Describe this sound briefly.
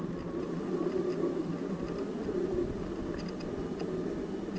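Loud, steady wind buffeting on the microphone of an electric mountain bike riding along a dirt track, with a low rumble of the ride underneath.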